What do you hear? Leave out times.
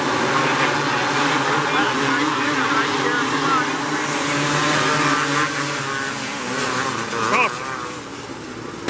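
A pack of winged outlaw karts racing on a dirt oval, several small engines running hard at once in a steady, dense drone.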